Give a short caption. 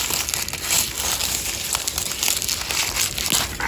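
Dry leaves and undergrowth rustling and crinkling as a hand reaches in and picks a ribwort plantain leaf.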